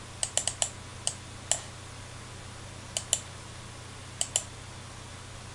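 Computer mouse clicking several times, some clicks in quick pairs, over a faint steady low hum.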